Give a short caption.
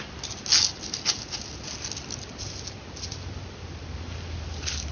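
Slime toppings being added by hand from small plastic containers into glass trays.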